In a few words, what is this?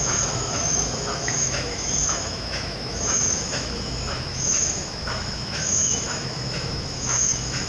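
cricket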